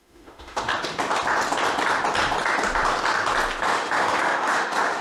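A small group of people clapping, starting about a second in after a brief pause.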